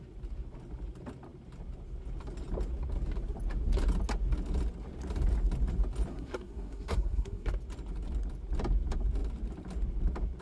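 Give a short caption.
Jeep Wrangler rolling slowly over a rocky dirt track, heard from inside the cab: a low engine and tyre rumble with frequent rattles and clinks as the vehicle jolts over the stones.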